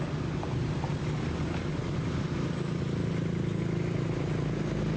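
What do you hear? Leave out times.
Motor vehicle engine running close by with the hum of road traffic.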